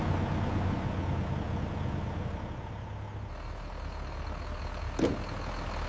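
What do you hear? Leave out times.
Heavy truck engine running as the truck pulls away, a low rumble under road and ambient noise.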